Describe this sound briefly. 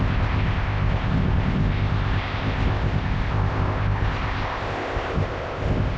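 Sea waves washing onto a sand and pebble beach: a continuous hiss of surf, with wind buffeting the microphone as a low rumble underneath.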